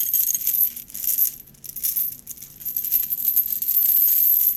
Sound effects > Objects / House appliances
Chain Drop
Small suite of a chain I have falling. A little quiet so you may want to raise the volume
Drop, Metal, Chain